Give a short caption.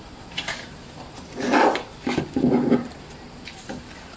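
A thin paperback picture book being handled: the cover flipped and the pages turned and smoothed flat by hand.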